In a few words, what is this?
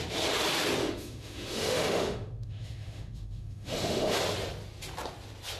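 scraping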